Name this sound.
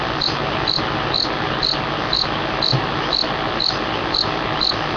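cricket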